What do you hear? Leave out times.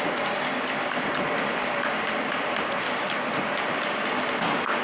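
Kitchen knife slicing green chillies on a wooden chopping board: scattered light knocks of the blade on the board.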